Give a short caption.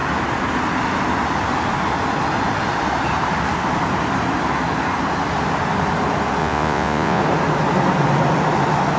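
Jet engine noise from a departing Airbus A320-200 climbing away after takeoff, a continuous rumble that slowly fades as the airliner recedes.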